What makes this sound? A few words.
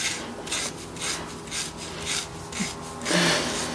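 deshedding brush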